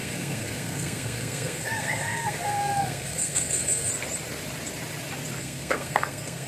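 A faint animal call about one and a half seconds in, with a wavering pitch, followed by a quick run of very high chirps and then two sharp clicks near the end.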